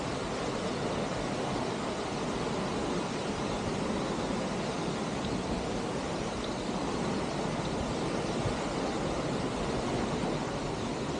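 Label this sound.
waterfall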